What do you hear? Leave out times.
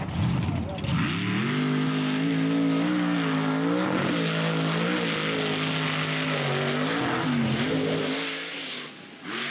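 Mega truck engines revving hard as the trucks race a dirt course, the pitch climbing and falling with the throttle.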